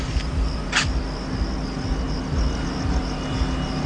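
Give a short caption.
Low, steady car and traffic rumble.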